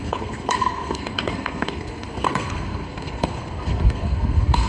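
Pickleball paddles striking a plastic pickleball during rallies, a string of sharp, irregular pops, some from the neighbouring courts.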